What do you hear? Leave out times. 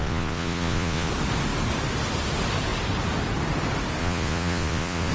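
Waterfall rushing, a loud, steady, even noise of falling water with no breaks.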